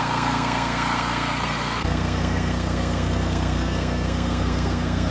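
Portable gasoline generator engines running steadily. About two seconds in, the sound cuts to a different generator with its own steady engine note.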